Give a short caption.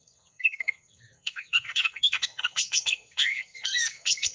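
Long-tailed shrike singing a fast, varied stream of chirps and trills packed with mimicked calls.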